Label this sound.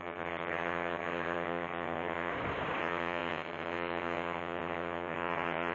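ocean waves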